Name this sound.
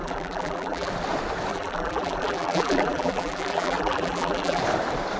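sea waves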